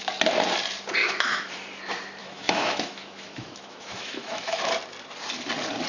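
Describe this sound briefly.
A German Shepherd playing with a tube toy on the floor: repeated clattering and knocking as the toy is mouthed, pawed and knocked about, irregular throughout.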